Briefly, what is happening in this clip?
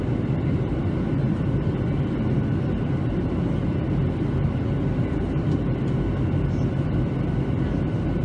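Boeing 737-900 cabin noise in flight, heard at a window seat over the wing: the steady rumble of airflow and the CFM56 engines, with faint steady tones above it.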